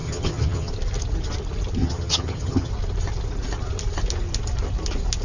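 A knife scraping and cutting a hilsa fish on a wooden chopping block: scattered crisp, wet clicks and scratches over a steady low rumble.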